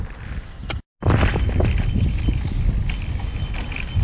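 Wind buffeting the microphone outdoors: a low, uneven rumble. It is broken by a brief dropout to silence about a second in.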